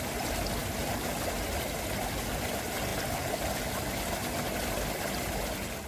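Seawater running steadily in a tank holding live oysters.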